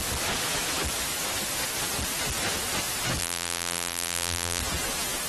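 Loud, steady hiss of noise like static, with a few uneven low thumps.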